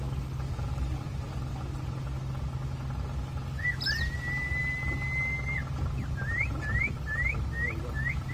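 Steady low hum of a boat's motor. About halfway through comes a clear whistle: one long held note, then six short rising chirps.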